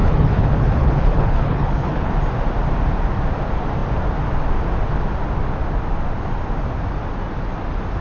Norwich Southern Bypass, Norwich, UK - Underneath A47 Roadbridge (nearer centre)
Recorded with a Zoom H1n with 2 Clippy EM272 mics arranged in spaced AB.
East of England, England, United Kingdom, June 2021